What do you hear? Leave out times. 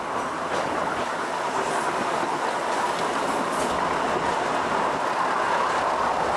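Vintage tram running along the track: a steady rolling and rattling of wheels on rails.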